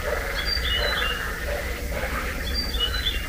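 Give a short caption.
Evening countryside chorus.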